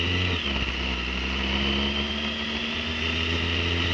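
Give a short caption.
Motorcycle engine running in traffic, its pitch rising and falling as it accelerates, eases off and shifts gear.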